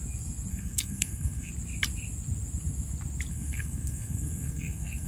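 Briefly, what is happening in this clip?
Insects chirping in the background: a steady high trill, with a lower pulsing chirp that comes and goes. A few faint sharp clicks stand out.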